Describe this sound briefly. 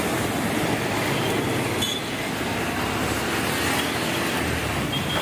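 Steady rumble of a moving vehicle.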